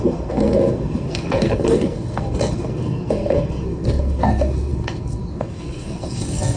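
Sliced onions being dropped by hand and tipped from a plate into a stainless steel mixer-grinder jar: scattered light taps and clinks against the steel, irregular and faint.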